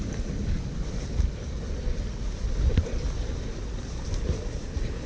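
Wind buffeting the camera's microphone: a steady low rumble, with a few light clicks.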